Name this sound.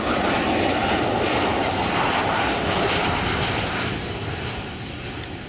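jet airliner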